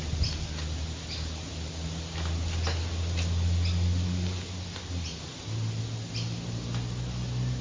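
Short, high bird chirps at irregular intervals over a low steady hum, with a few faint clicks as dog treats are broken up by hand.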